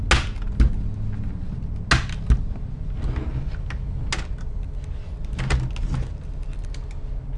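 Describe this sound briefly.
Plastic clips of an HP Pavilion TouchSmart Sleekbook laptop's palm rest snapping loose as it is pried off around the edges: sharp clicks and snaps at irregular intervals.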